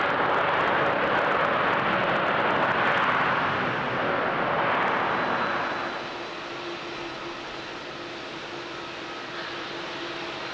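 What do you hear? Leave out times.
Boeing 787-10 Dreamliner's jet engines on its landing rollout.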